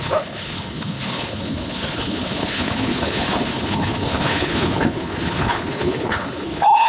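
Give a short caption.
Brighton Terrier 0-6-0 tank engine running slowly past at close range.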